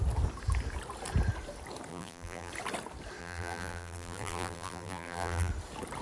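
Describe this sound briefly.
Wind buffeting the microphone in uneven gusts, with water lapping and splashing around an angler's belly boat (float tube).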